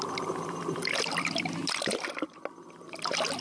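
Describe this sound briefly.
Water swirling and bubbling around a camera held underwater, with many irregular clicks and knocks and a steady low hum underneath.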